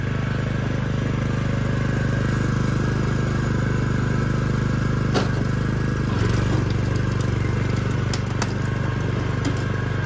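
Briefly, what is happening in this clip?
Agria single-axle walking tractor's engine running steadily while its rotary tiller works the soil.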